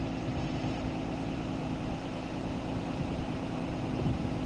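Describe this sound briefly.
Utility bucket truck's engine running steadily at idle, a constant drone that powers the raised aerial boom.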